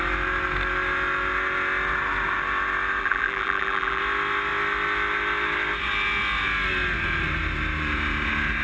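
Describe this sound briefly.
Race car engine heard from inside the stripped, caged cabin, running loud, its pitch falling and climbing again several times as the car is driven.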